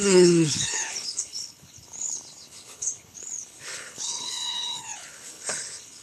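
A cat meowing twice. The first meow, near the start, is loud and falls in pitch; the second, about four seconds in, is higher and steadier. Small birds chirp throughout.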